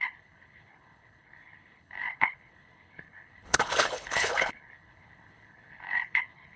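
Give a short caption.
Frogs croaking.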